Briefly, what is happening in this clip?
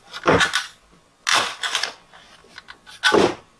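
Post hole digger chopping and scooping dry, hard soil at the edge of a septic tank hole to backfill around a plastic tank.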